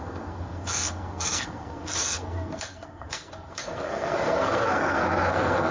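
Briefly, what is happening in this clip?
Three short hisses and a few sharp clicks.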